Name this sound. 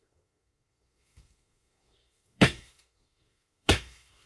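impacts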